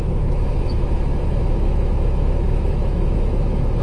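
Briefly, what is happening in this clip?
Truck engine running steadily, heard from inside the cab while the truck maneuvers slowly.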